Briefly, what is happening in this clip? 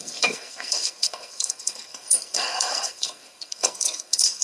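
Scattered clicks, clinks and knocks of metal parts and hand tools being handled while the front brake caliper and the axle nut are refitted.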